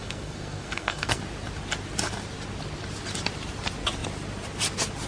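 Paper sheets and card being handled in a cardboard box: light, scattered taps and rustles over a faint low hum.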